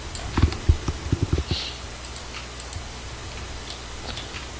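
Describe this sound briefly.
Computer mouse clicks.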